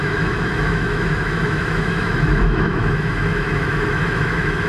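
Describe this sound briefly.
Steady cockpit noise inside an F-15 fighter in flight.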